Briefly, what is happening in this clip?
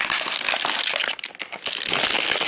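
Clear plastic blister packaging of a toy pack being handled and torn open, giving a loud, irregular run of crinkling and crackling.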